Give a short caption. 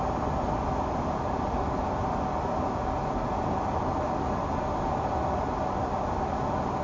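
Steady flight-deck noise inside an Embraer 175 in descent toward landing: an even rush of air with a constant hum running under it.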